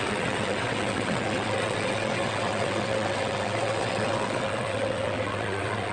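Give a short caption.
Mobile rice mill running while milling palay: a steady engine hum with the dense rush of the hulling and milling machinery.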